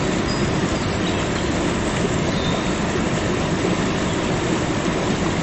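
Waterfall and river water rushing in a steady, unbroken roar.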